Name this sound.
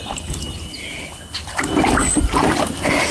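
water splashing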